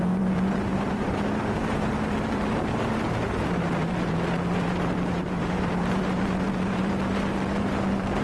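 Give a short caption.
Caterham Seven race car's four-cylinder engine heard from inside the cockpit, accelerating hard out of a slow corner.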